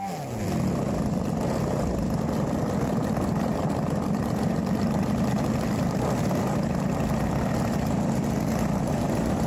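Engines of giant-scale RC aerobatic model planes running steadily and loudly on the ground.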